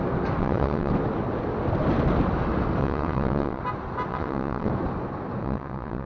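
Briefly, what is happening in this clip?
Heavy road and wind noise from a vehicle travelling at speed on a highway alongside trucks.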